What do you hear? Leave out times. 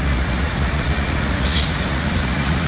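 Heavy diesel machinery running steadily.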